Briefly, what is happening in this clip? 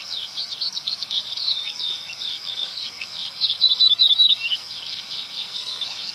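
Songbirds singing, a dense run of high twittering chirps.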